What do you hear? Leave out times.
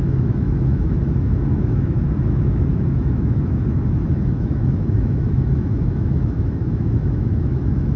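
Boeing 737-800 cabin noise on the takeoff roll: its CFM56-7B turbofans at takeoff thrust and the airframe rolling down the runway give a loud, steady low rumble.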